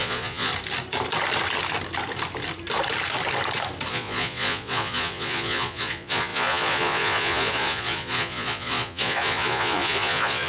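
Wire balloon whisk beating a thin egg-and-milk mixture in a glass bowl: fast, steady clicking of the metal wires against the glass with liquid sloshing. It breaks off briefly a few times.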